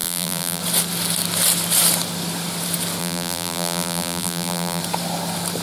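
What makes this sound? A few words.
leaf litter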